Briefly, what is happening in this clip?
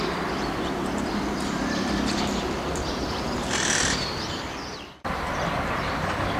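Monk parakeets giving short, high chirping calls over a steady background noise.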